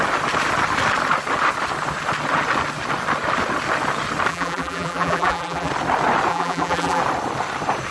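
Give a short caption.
Wind rushing and buffeting over the microphone of a motorcycle riding at highway speed, with the bike's engine running steadily underneath.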